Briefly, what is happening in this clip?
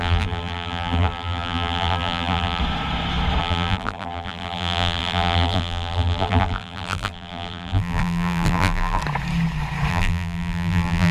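Heavy four-wheel-drive pickup truck engine revving up and down repeatedly while its tires spin and churn through mud. Sharp clicks and spatters come from clods of mud flung against the truck's body and the wheel-mounted camera.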